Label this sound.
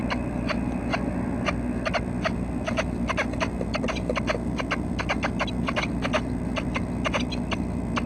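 nest box taps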